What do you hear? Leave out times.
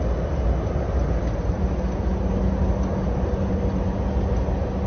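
1997 Asia Towner small truck driving at steady speed, heard from inside the cab: a constant engine drone over low road rumble.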